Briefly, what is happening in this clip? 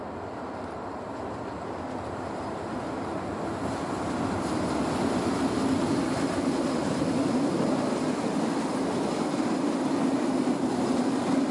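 Intercity passenger train hauled by an EP07 electric locomotive approaching and passing close by on the near track.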